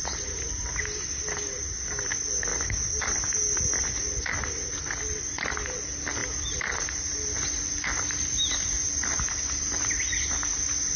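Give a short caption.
Insects singing in a steady high-pitched drone over a summer field.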